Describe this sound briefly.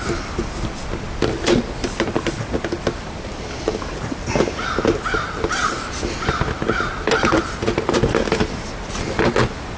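Black steel stovepipe sections and an elbow clinking and scraping as they are pushed together by hand, with sharp metal clicks throughout.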